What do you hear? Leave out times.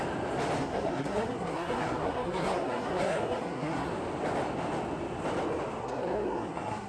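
Running noise heard inside a Hankyu 9000 series electric train car in motion: a steady loud rumble of wheels on rail, with frequent irregular clicks and clacks from rail joints and points.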